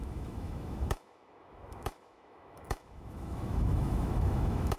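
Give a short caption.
Beretta APX 9mm striker-fired pistol shooting.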